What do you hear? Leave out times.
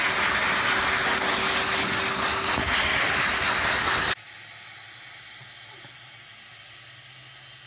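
A wood router's motor whining down in pitch after it is switched off.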